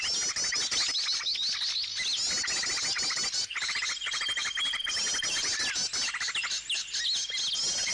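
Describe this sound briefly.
Many small forest birds chirping and calling together in a dense, continuous chorus.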